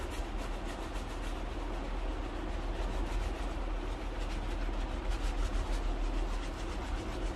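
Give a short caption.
Continuous rubbing on a leather shoe during cleaning and polishing, a long run of close scratchy strokes, over a steady low rumble.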